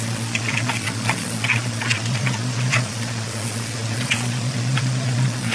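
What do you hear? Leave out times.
Scattered light clicks and knocks of wooden pieces being handled and fitted on a swing-set beam and of a stepladder being moved.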